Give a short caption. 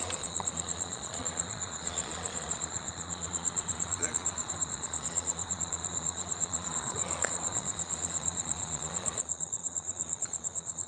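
Crickets chirping in a steady, high, fast-pulsing trill, with a few faint brief sounds scattered through it.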